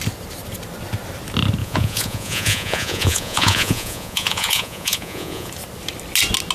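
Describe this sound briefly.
Thick rubbery plastic wrap being slit with a utility knife and peeled off a cylindrical battery cell by hand: irregular small clicks, scrapes and crinkles.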